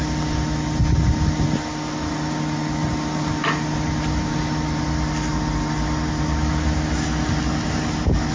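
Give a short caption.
Steady machine hum made of several fixed tones.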